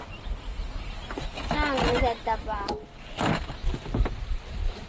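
Large knife cutting a watermelon on a folding camp table: two sharp knocks of the blade striking through onto the table about three seconds in, then a few softer cuts.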